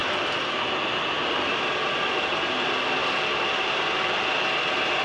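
Keyway shaper running, a steady mechanical noise with a thin high tone held through it.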